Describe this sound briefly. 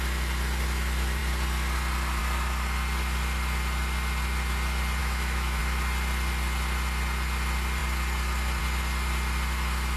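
Portable generator engine running steadily at a constant speed, with a strong low hum.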